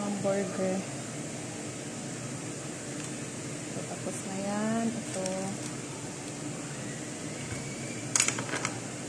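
Steady room hum, with a voice briefly at the start and again about four and a half seconds in, and a quick cluster of clicks near the end.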